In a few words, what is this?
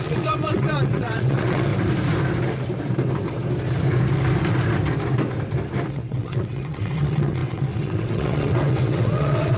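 roller coaster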